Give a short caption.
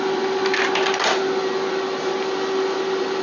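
Mini floppy disk drive working as a disk is mounted.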